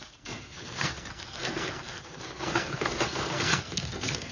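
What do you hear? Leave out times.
Boat flotation foam being dug and hacked out of a fibreglass hull by hand.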